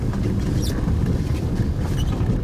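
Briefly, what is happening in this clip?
Mitsubishi Pajero Mini heard from inside the cabin.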